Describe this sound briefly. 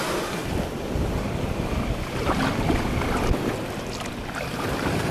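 Sea water splashing and lapping against a small boat's hull, with wind buffeting the microphone.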